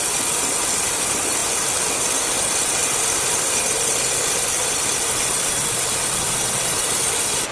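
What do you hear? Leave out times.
Large horizontal band saw blade cutting lengthwise through a thick hardwood slab: a steady, loud hissing rasp over the running machine.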